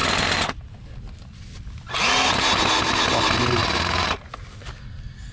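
A power tool running in two bursts with a fast rattling pulse: a short burst at the start and a longer one of about two seconds near the middle.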